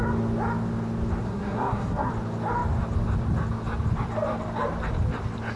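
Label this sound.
dog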